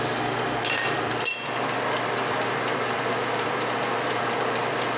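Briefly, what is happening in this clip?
Metal lathe and shop machinery running with a steady hum.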